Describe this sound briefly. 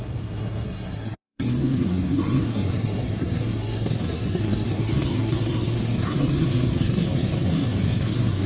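Steady outdoor background noise with a low hum and indistinct voices.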